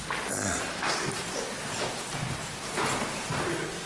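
Footsteps of a person walking up to a lectern, quiet over room noise.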